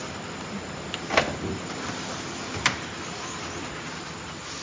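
A Maruti Suzuki Baleno's tailgate being unlatched and lifted open: a sharp latch click about one and a half seconds in, then a second knock about a second and a half later, over a steady low hum.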